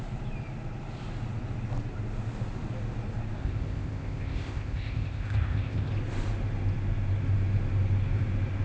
michelau, station
At the station of Michelau on a sunday morning. A train driving in, a few passengers enter the train, the train leaves the station again - the morning silence.
Michelau, Bahnhof
Am Bahnhof von Michelau an einem Sonntagmorgen. Ein Zug fährt ein, ein paar Fahrgäste steigen ein, der Zug fährt wieder aus dem Bahnhof heraus - die Morgenstille.
Michelau, gare
À la gare de Michelau, un dimanche matin. Un train entre en gare, quelques rares passagers montent dans le train le train quitte à nouveau la gare – le silence du matin
Project - Klangraum Our - topographic field recordings, sound objects and social ambiences